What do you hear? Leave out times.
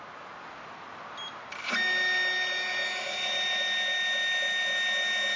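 The X-axis drive of a Dynamyte 3000 CNC lathe jogging the cross slide and tool turret.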